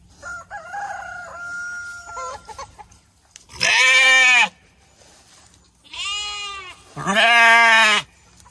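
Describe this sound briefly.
Sheep bleating loudly at close range.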